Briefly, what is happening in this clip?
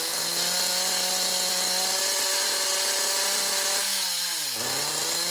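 Small nitro glow engine of a Kyosho RC car running on the bench.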